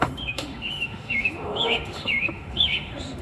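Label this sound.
bird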